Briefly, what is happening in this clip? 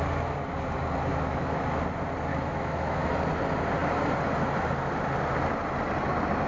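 Bulldozer's diesel engine running steadily.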